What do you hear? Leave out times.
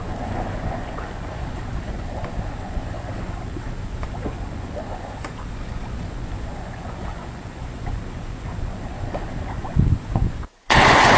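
Water rushing and splashing along the hull of a 1964 Mercator Offshore 30 sailboat under sail.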